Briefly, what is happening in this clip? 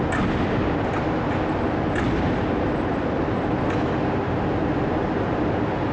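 Thalys high-speed trainset moving slowly out of the station, its electric running gear giving a steady hum and rumble.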